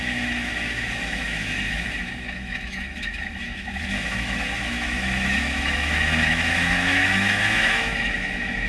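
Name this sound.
race car engine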